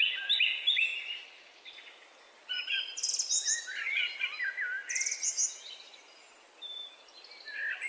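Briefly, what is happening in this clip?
Birds chirping and singing.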